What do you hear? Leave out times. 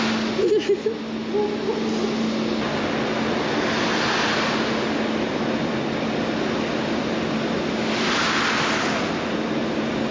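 Rolling-carpet ski slope machine running with a steady rushing noise and a low hum.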